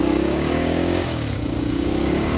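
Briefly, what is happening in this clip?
Honda XR250 dirt bike's single-cylinder four-stroke engine running under way while ridden.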